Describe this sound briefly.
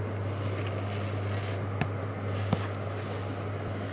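Steady low hum over an even background hiss.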